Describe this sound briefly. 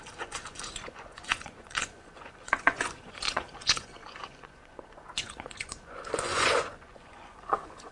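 Close-miked eating: wet chewing and slurping of Samyang spicy instant noodles.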